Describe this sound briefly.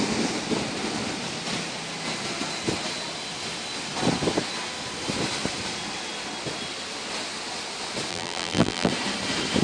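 Heavy rain pouring in strong wind, a dense steady hiss.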